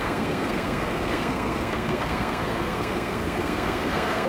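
Steady, even rush of water and air aboard a yacht moving across a calm sea.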